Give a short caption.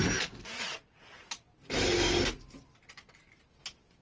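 Cordless drill drilling into a plywood panel on a van's back door, run in three short bursts with pauses between them; the first burst is the loudest.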